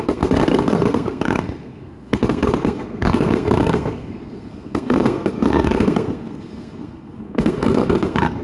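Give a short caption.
Aerial firework shells bursting in quick succession.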